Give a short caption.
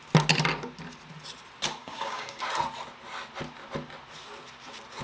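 A steel chisel clicking and scraping against wood as trim and veneer are pried off.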